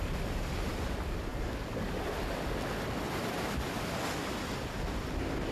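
Rush and splash of waves and wake around a schooner under sail, with wind buffeting the microphone. A single short knock about three and a half seconds in.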